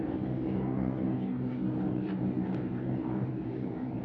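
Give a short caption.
A group of military helicopters flying overhead: a steady, deep rotor and engine drone made of several even tones that slowly fades as they fly off.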